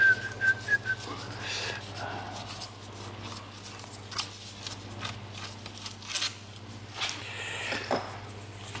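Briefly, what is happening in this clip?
A person whistling a few short notes, over a steady low hum, with a few light clicks of handling later on.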